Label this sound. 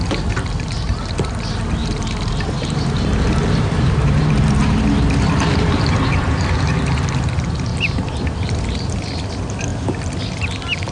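duckling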